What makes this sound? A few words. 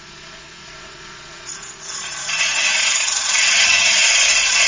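bench grinder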